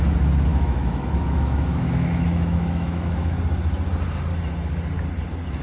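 Diesel multiple-unit train running away down the line, its low engine hum fading steadily as it goes into the distance.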